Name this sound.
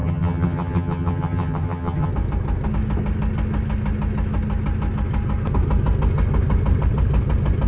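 boat engine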